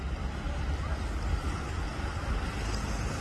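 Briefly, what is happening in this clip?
Road traffic at a roundabout: cars and motorcycles passing steadily, a continuous rumble of engines and tyres.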